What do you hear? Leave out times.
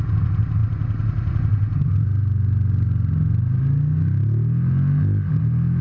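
Aprilia RSV 1000 Factory's V-twin engine heard from the rider's seat, running steadily at low revs while the bike rolls out.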